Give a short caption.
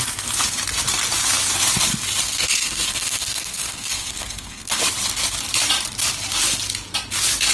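Thin black plastic bag crinkling and rustling as it is crumpled and pulled off a cardboard box, in a long run of irregular crackles.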